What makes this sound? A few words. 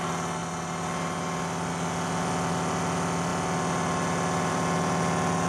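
electrical hum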